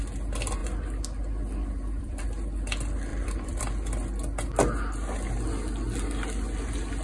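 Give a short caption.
Sliced jalapeño rings being slid and pushed off a cutting board with a wooden spoon into a pot of hot sugar syrup: faint scattered patter and light ticks.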